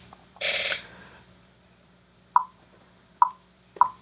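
Three faint computer mouse-button clicks, a little under a second apart, in the second half, with a short soft rush of noise about half a second in.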